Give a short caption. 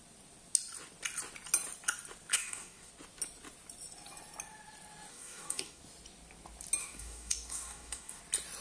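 Metal spoon clinking and scraping against a ceramic soup bowl in irregular, separate clicks as soup is spooned up.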